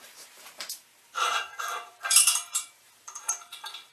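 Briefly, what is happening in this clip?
Steel cap screws and a hex key clinking and scraping against a steel plate as a bearing flange is bolted down by hand.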